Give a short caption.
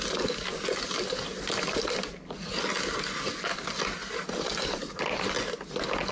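The plastic mixing dome of a toy bath-bomb maker, hand-cranked to churn bath-bomb powder and crystals. It makes a dense, irregular crinkly rasping and clicking, with a few short pauses as the crank stops and starts.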